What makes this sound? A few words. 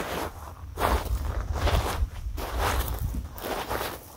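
footsteps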